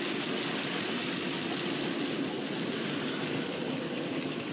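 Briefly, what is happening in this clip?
OO-gauge model steam locomotive hauling a freight train of model wagons: the small electric motor running and the wheels rolling along the track in a steady rumble.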